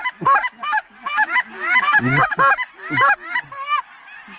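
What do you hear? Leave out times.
A large flock of geese honking: many overlapping, repeated calls that each rise sharply in pitch, coming in waves with short lulls.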